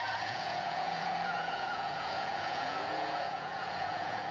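Engines of several demolition derby cars running and revving together, the pitch rising and falling as they drive and push against each other on the dirt.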